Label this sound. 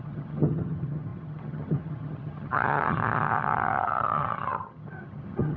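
heartbeat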